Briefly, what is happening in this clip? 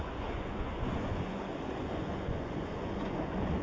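Ocean surf breaking and washing over jetty rocks, with wind buffeting the microphone: a steady, unbroken rush.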